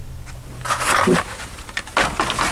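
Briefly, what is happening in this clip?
Plastic blister packs and cardboard card backs of carded Hot Wheels cars rustling and clacking as they are handled, in several short crackly bursts.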